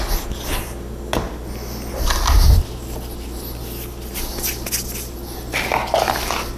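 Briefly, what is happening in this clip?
Scattered light clicks and knocks of thin plastic deli containers and their snap-on lids being handled and set down on a stone countertop.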